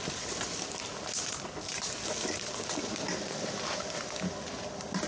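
Irregular rustling and crackling of leaves and twigs as people move in woodland undergrowth, with a few sharp clicks scattered through it.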